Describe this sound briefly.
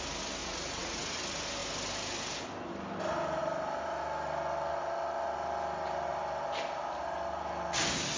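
Airless paint sprayer running: the pump's steady mechanical pulsing under the hiss of paint spraying from the gun.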